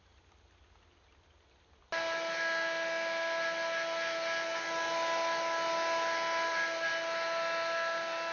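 A household appliance's electric motor switches on suddenly about two seconds in and runs loud and steady: a constant whining hum over a rushing airflow noise.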